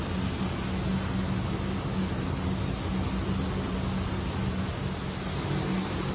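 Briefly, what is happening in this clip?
Compressed-air gravity-feed spray gun hissing steadily as it lays a coat of primer sealer on a truck cab, over a steady low hum.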